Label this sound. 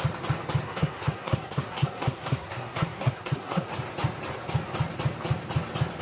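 engine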